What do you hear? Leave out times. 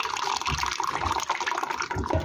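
Thin risol crepe batter pouring from an aluminium basin through a wire strainer into an aluminium pot: a steady liquid splashing.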